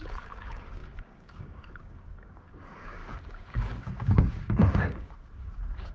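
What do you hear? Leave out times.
A paddle dipping and pulling through lake water beside a stand-up paddleboard.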